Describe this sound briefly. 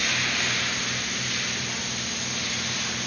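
Steady hiss with a low, even mechanical hum underneath and a few brief louder swells: workshop background noise.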